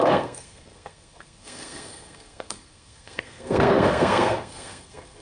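A metal rotary table with a chuck on it is handled and tipped up onto its side on a wooden workbench. There are a few faint metal clicks, then a loud scraping knock about three and a half seconds in.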